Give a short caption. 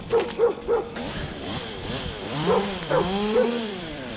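Top-handle chainsaw revving up and down in short bursts.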